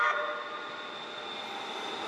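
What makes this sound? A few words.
light rail train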